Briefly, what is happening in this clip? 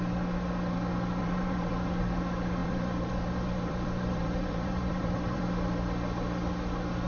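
An engine running steadily, a constant low hum with a held tone that does not change in pitch.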